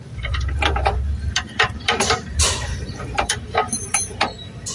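Gears of a small tractor differential being turned by hand, the crown wheel and side and pinion gears clicking in an uneven run of sharp ticks, about three or four a second. The mechanic says the differential's bearing has failed and that the centre gear rocks back and forth.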